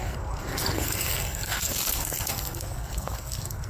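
A few soft footsteps crunching on dry leaf litter and pine straw, the firmest step about halfway through, over a faint low outdoor background.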